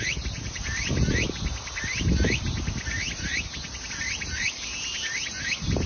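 Outdoor ambience with a small creature's short rising chirps repeating steadily, about two or three a second. A few low rumbles come through about half a second in, about two seconds in, and near the end.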